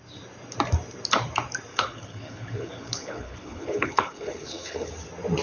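Scattered light clicks and soft crinkles of a plastic bag being handled on a tabletop.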